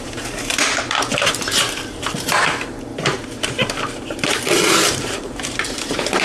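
A capuchin monkey handles a plastic snack canister and digs into it, making a run of clicks, crackles and rattles, with a longer rustling burst about five seconds in.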